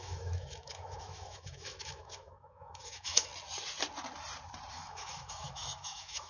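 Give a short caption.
Paper rustling, scraping and crinkling as hands handle a large picture book and turn its page.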